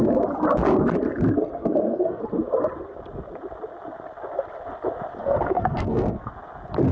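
Muffled underwater gurgling and bubbling of pool water, heard with the microphone submerged, with scattered small knocks and a louder surge of churning water near the end.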